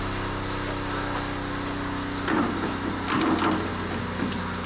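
Workshop machine motor starting up and running with a steady hum, with two brief louder noises about two and a half and three and a half seconds in.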